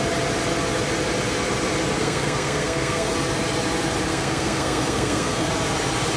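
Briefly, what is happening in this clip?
Large band sawmill running steadily, its blade cutting through a cempedak log on the carriage.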